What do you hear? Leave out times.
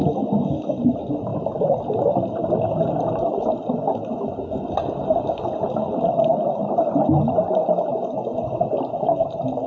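Muffled underwater bubbling and gurgling water, heard through the water with a constant crackle of small bubbles.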